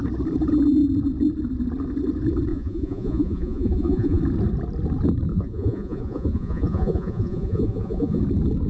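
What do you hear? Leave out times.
Muffled, steady low rumble of water and a boat's engine, heard through a camera held underwater in its waterproof housing.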